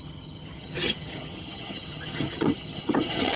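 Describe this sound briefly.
Firecrackers going off inside a pickup truck's cab: a few scattered pops and crackles.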